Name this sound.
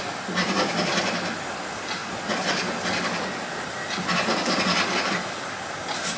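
scratchcard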